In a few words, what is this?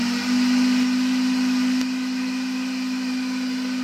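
blender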